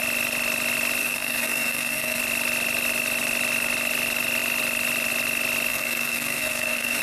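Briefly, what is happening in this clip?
Eerie ambient drone on a horror film soundtrack.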